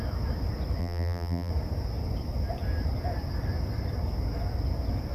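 Outdoor ambience: a steady low rumble with a thin, steady insect drone high above it and a few short bird chirps.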